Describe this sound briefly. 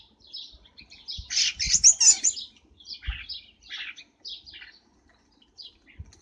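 Common starlings and other garden birds chirping over and over.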